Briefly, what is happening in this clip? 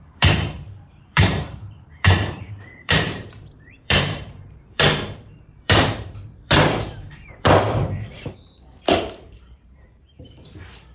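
Meat cleaver chopping through a raw rib rack onto a wooden chopping board.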